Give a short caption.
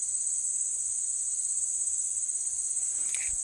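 Steady high-pitched chorus of insects singing without a break.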